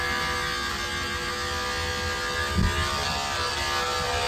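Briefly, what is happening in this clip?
Corded electric dog-grooming clipper running with a steady buzz as it shears a poodle's coat.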